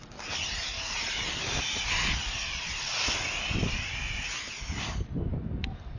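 Hand-held hose spray nozzle spraying water in a steady hiss, turned on about half a second in and shut off about four and a half seconds in: a check that water is coming through the hose before the rope descent.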